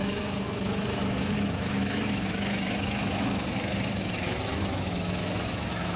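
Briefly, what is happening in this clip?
Pickup truck engines revving hard as the trucks drive through a mud pit, the pitch climbing and dropping as the throttle is worked, over the noise of tyres churning through mud and water.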